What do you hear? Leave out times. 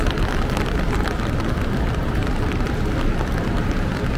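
Steady city street noise in the rain: a constant low rumble of traffic under a dense patter of small raindrop ticks.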